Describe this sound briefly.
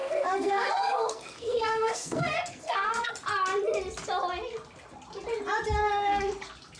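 Hand-held shower spray running over a Moluccan cockatoo in a bathtub, with the cockatoo's high, chattering voice coming in several bouts over the water.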